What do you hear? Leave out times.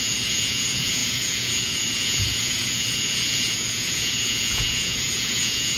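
Steady outdoor hiss with night insects calling.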